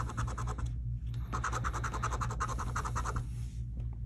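Scratch-off lottery ticket being scraped with a hand-held scratcher, rapid back-and-forth strokes in two spells that stop about three and a half seconds in.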